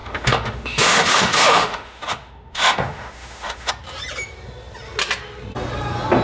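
Ratchet turning a bolt into the rear leaf spring mount of a Mercedes Sprinter, in rapid clicking runs, the longest about a second in, with a few short metal clinks between.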